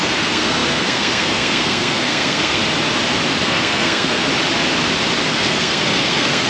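Steady rushing of water pouring from a dam's spillway chute into the river below.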